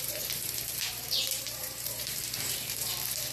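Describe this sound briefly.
Omelette of beaten egg frying in an oiled nonstick frying pan over a gas burner, sizzling steadily with small crackles as its underside browns.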